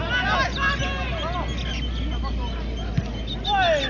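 Distant voices calling and shouting across a football pitch during play, loudest in the first second and again near the end. A single dull thump comes about three seconds in.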